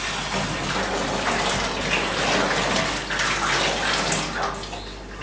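Tap water running into a plastic bucket of seed, filling it until the seed floats. The flow is steady and dies down about four and a half seconds in.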